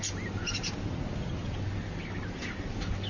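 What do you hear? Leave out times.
Lovebirds chirping.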